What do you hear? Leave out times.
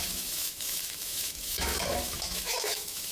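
Fried rice sizzling in an iron wok while a metal ladle stirs and scrapes it, with several louder scrapes and knocks of the ladle against the wok.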